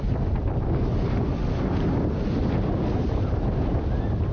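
Heavy wind buffeting the microphone over the rush and splash of seawater as an inflatable ride skims fast across the waves. It is loud and steady throughout, with many small splashes in it.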